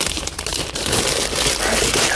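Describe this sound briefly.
A plastic takeout bag and its paper contents crinkling and rustling steadily as they are handled and opened, over a low steady hum.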